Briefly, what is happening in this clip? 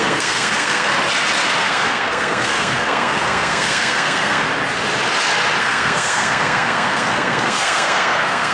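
Ice hockey skate blades hissing and scraping across the ice again and again, over a steady loud rink noise.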